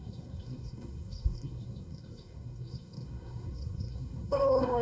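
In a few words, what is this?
crickets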